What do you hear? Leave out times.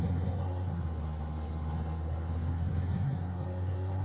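Twin-turbo LS V8 of a Camaro drag car making a gentle low-boost pull on a chassis dyno. The engine runs hard under load at a fairly steady speed.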